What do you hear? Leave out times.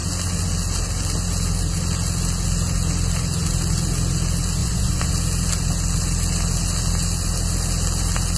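Black snake firework pellets burning under a red-hot steel ball.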